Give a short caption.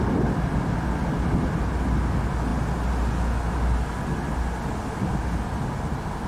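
Thunderstorm ambience.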